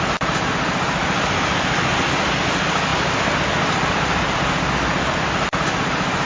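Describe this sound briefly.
Steady outdoor ambience: an even rushing noise with a low rumble underneath, unchanging throughout, with no distinct events.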